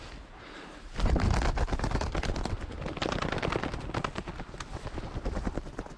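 Black grouse flushing: a sudden loud burst of wingbeats about a second in, going on as rapid flapping that fades over the next few seconds.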